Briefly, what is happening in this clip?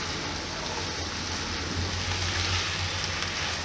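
Shredded cabbage and sliced potatoes sizzling in oil in a non-stick pan while a silicone spatula stirs and turns them over, a steady frying hiss.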